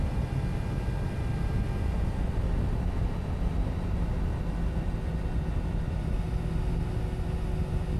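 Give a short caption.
Triumph Tiger 1050 motorcycle cruising steadily at expressway speed: a constant low rush of wind on the microphone mixed with engine and road drone, with no change in revs.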